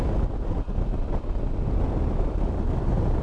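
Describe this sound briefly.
Steady wind rush buffeting the microphone over the running engine of a Yamaha Super Ténéré adventure motorcycle at road speed.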